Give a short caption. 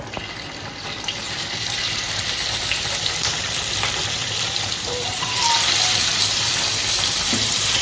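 Marinated chicken pieces sizzling as they fry in hot oil in a non-stick pan.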